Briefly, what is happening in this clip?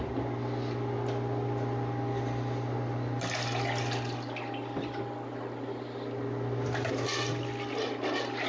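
A miniature model of a 1970s Briggs Abingdon toilet flushing: water running from its tank and swirling down the bowl until it drains away. A few sudden louder sounds break through the running water.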